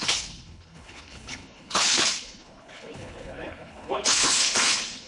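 Gas blowback airsoft rifle firing sharp shots in short strings: a quick pair at the start, a few about two seconds in, and a longer string from about four to five seconds.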